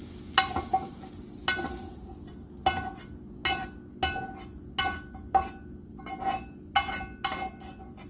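Plastic spatula scraping sautéed onion and red pepper out of a frying pan, with about a dozen short knocks, one every two-thirds of a second or so, each ringing briefly at the same pitch.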